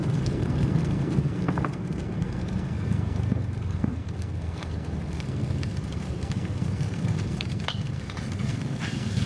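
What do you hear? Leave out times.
Gas wok burner running with a steady low rush under frying rice and noodles.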